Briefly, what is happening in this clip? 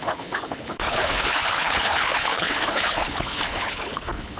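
Northern pintails foraging on a gravel shore: many small clicks and rattles of bills working through pebbles and dabbling at the water's edge, with a few short duck calls here and there.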